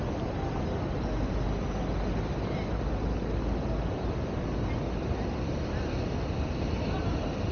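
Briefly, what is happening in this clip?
Outdoor city ambience: a steady background rumble with indistinct voices of passers-by.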